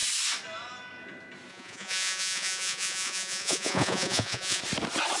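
Hand sanding on a window frame: a short burst of scraping at the start, a pause of about a second and a half, then rapid back-and-forth strokes, about three a second.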